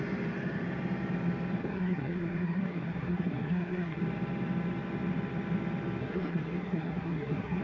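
Mini excavator's diesel engine running steadily, heard close from the operator's seat, with a steady high whine, typical of the hydraulics, settling in about half a second in.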